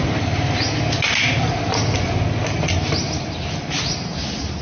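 Two sharp plastic clicks, one about a second in and a lighter one just after, as an electric plug is pushed into a wall socket on a switchboard, over a steady low hum.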